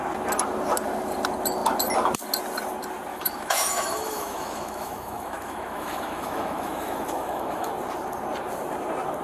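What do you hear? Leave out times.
Heavy trucks' diesel engines running steadily, with a few sharp metallic clicks and clinks from the rigging.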